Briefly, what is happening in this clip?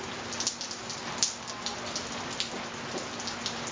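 Steady winter rain falling, with close, irregular drips and patters of drops on the wet patio and pool surround, over a steady low hum.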